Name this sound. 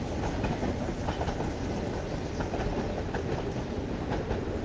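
steam train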